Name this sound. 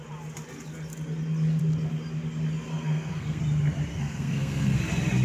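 vehicle engine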